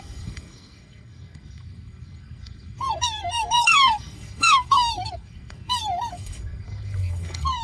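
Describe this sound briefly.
Black swans calling.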